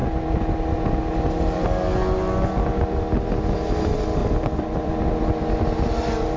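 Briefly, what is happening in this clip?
Motorcycle engine running at a steady cruise, its note rising and falling a little, with wind noise on the microphone.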